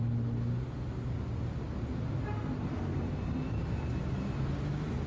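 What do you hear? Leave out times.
Steady road traffic noise, with the engine hum of passing vehicles rising and falling.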